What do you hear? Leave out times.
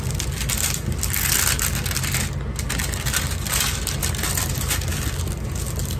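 Clear plastic film on a rolled diamond-painting canvas crinkling and rustling as hands smooth the canvas flat, over a steady low hum.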